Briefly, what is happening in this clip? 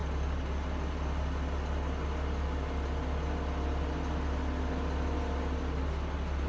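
CSX diesel freight locomotive's air horn sounding a multi-note chord in long blasts at a grade crossing, heard from inside a vehicle's cab.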